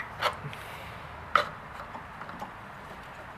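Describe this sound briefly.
Ribbed rubber AC serpentine belt being worked off the compressor and idler pulleys by hand: a few soft clicks and knocks.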